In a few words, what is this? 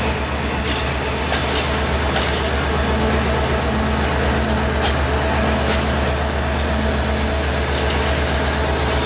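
train horn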